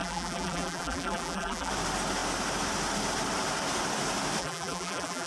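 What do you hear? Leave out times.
Heavy rain pelting a moving car, heard from inside the cabin as a dense, steady hiss. A low hum from the car's engine comes and goes underneath.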